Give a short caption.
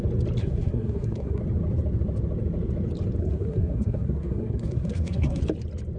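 A small boat's engine running with a steady low rumble, under seawater pouring from a hose into a bleeding tub and splashing.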